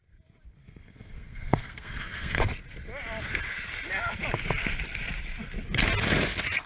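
A skier's crash in snow: skis and body scraping and tumbling through the snow, with a few short cries. A loud rush of noise about five and a half seconds in cuts off about a second later.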